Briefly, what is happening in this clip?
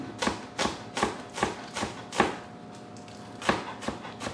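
A knife chopping green onions on a cutting board.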